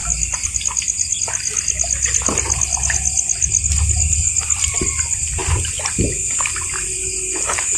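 Crickets trilling steadily in a fast, pulsing high chirr, with scattered light knocks and rustles throughout.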